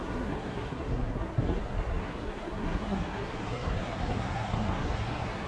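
Ocean surf breaking and washing over a rocky shore, with wind buffeting the microphone in an uneven low rumble.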